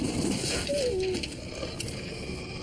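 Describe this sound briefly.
A wolf growling and snarling in repeated outbursts, with scraping and knocking as things are shoved about.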